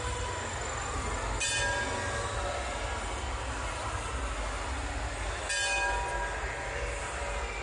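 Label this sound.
bell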